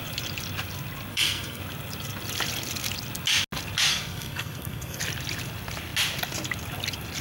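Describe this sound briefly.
Spicy chili sauce ladled from a metal ladle and dripping and trickling onto a tray of chicken feet. A few short sharp clinks are scattered through it.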